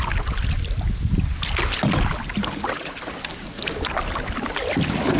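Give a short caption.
Canoe paddle strokes dipping and splashing in the water beside a plastic canoe hull, with short knocks and splashes.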